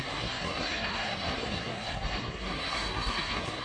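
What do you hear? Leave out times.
Boeing 767 jet engines running as the airliner moves past close by on the ground: a steady, loud jet noise with thin high whining tones from the engines.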